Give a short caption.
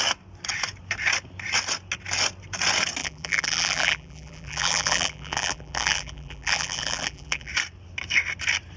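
A nail set in a small wooden board scraping through fresh mortar joints between bricks, raking them out in many short, repeated scraping strokes.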